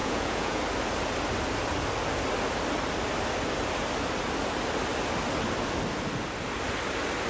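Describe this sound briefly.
Steady rushing of wind and sea water aboard a ferry under way.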